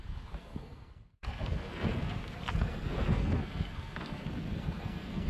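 Wind buffeting the microphone, with water lapping and splashing from paddle strokes on a moving kayak. The sound drops out for an instant about one and a half seconds in, then goes on with many small irregular splashes and drips.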